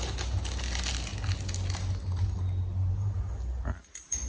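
Plastic parts bag crinkling as a small fitting is unwrapped and handled, thinning out after about two seconds, with a few small clicks near the end. A steady low hum runs underneath.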